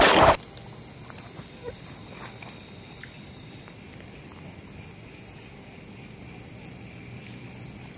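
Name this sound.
insects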